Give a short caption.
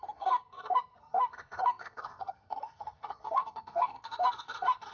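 White-breasted waterhen calling.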